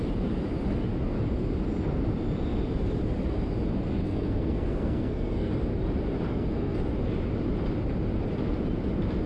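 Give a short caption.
Long metro escalator running, heard from a rider on it: a steady, even low rumble of the moving steps and drive machinery.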